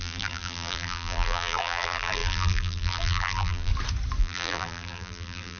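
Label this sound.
water splashing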